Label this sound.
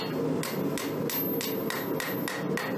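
hammer on anvil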